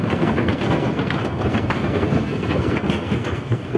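Inside a shared Tata Sumo jeep driving on a rough mountain road: a steady rumble of engine and road noise with constant fast rattling and clattering.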